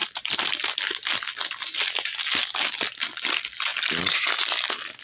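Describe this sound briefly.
A Lego minifigure packet being torn open and crinkled by hand, a dense, continuous crackling.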